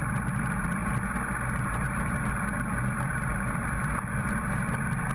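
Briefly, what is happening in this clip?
Motorcycle engine and wind noise picked up by a camera mounted on the riding bike, loud and steady.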